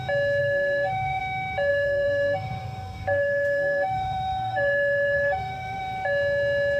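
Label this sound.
crossing alarm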